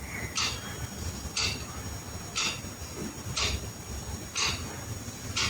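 Clock ticking faintly and evenly, about once a second.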